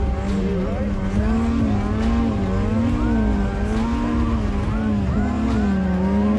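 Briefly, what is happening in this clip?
Snowmobile engine under heavy throttle in deep powder.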